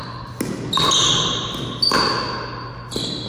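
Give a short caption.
Doubles ball rally in a large echoing gym.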